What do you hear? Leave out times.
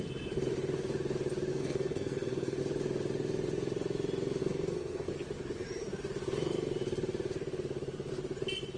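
Small motorbike engine running steadily under way, heard from on board.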